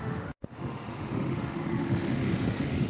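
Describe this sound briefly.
Road traffic passing close by.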